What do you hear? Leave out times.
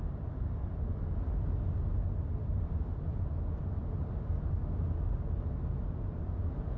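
Steady low rumble of a car being driven, heard from inside the cabin: engine and road noise, even throughout.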